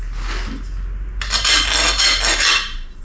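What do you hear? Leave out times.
Steel parts clinking and scraping in a bench vise as machined steel bosses are pressed into a steel plate.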